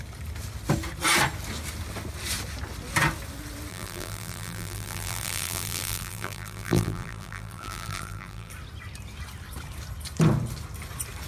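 Goat manure with hay bedding being dumped and forked onto a compost pile: a handful of sharp knocks and thumps a second or more apart, with rustling between.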